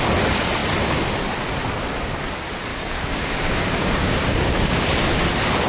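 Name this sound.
ocean waves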